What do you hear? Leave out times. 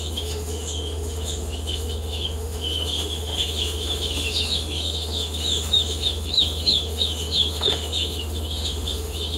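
A brood of baby chicks peeping nonstop, many short high chirps overlapping.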